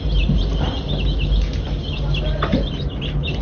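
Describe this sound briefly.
A brood of newly hatched Fayoumi and local-breed chicks peeping continuously in quick, high cheeps.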